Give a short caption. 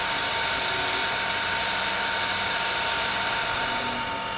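Reading & Northern 425, a 4-6-2 Pacific steam locomotive standing at rest: a steady hiss and a high steady whine, with a few metallic clanks.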